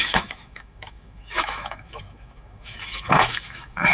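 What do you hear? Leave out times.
Sheets of a scrapbooking pattern-paper pad being leafed through and handled: scattered paper rustles and light taps.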